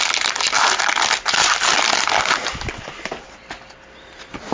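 Foil wrapper of a Bowman baseball card pack crinkling as it is opened and emptied, for about three seconds, then only faint handling of the cards.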